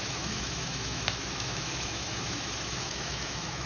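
Chopped onions, garlic and ginger paste sizzling in hot oil in a pot: a steady frying hiss, with a single light click about a second in.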